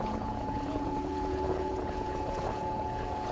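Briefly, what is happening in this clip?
Wind on the microphone and water rushing past the hull of a small electric boat under way, with a steady hum of several held tones that come and go.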